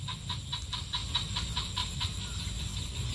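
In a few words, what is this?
rabbit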